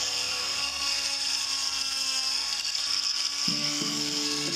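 Electric cast saw running with a steady high-pitched whine as it cuts open a cast on a calf's leg.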